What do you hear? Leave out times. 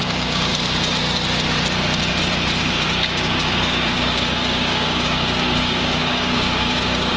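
The 10,000-watt generator welder's engine running steadily at constant speed, powering the cable system, an even drone with no change in pitch.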